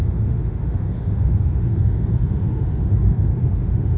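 Steady low road and tyre rumble heard inside the cabin of a 2022 Ford Maverick hybrid pickup cruising at about 40 mph.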